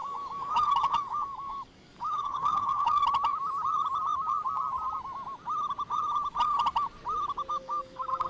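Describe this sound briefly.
Zebra dove (perkutut) cooing.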